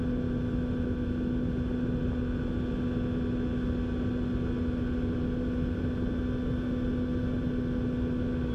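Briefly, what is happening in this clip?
An RC plane's battery-powered electric motor and propeller, recorded from a camera on the plane.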